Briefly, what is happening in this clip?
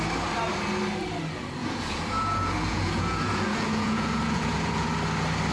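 SDLG wheel loader's diesel engine running as the machine manoeuvres.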